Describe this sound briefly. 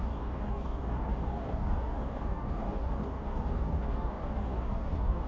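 Steady road and engine noise of a car driving at highway speed, heard from inside the cabin, with a few light thumps along the way.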